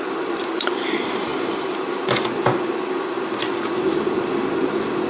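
A handful of faint, short clicks as multimeter test-lead probes are handled against the pins of a logic analyzer's cable harness, over a steady low hum.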